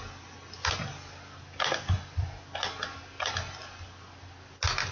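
Separate clicks of a computer mouse and keyboard keys, roughly one a second, with a quick pair near the end, as a web address is copied and pasted between browser tabs.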